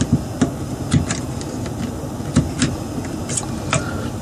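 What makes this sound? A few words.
butt plate adjuster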